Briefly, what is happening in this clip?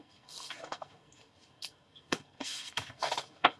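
Soft rustles and scattered light clicks of a picture book being handled and its pages turned.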